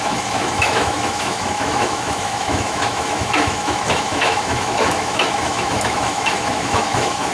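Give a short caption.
Bosch Serie 8 front-loading washing machine mid-wash: laundry tumbling and splashing in the water-filled drum over a steady motor hum.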